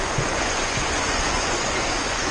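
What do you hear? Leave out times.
Steady rush of a woodland stream.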